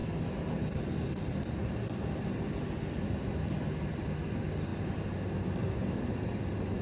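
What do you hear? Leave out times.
Steady road and engine noise inside a moving taxi's cabin: a low drone under a rush of tyre and wind noise, with a couple of brief clicks.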